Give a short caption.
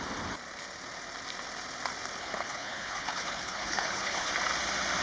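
Mercedes-Benz Vito van driving on a street: steady engine and tyre noise.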